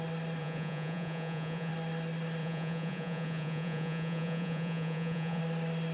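SainSmart 3018 desktop CNC mill's spindle running at a steady pitch, a hum with a high hiss over it, as a V-bit cuts traces into a copper-clad PCB blank.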